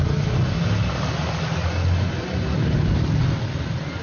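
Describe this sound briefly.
Motor vehicles running in the street, cars and motorcycles, with a steady low engine and traffic noise.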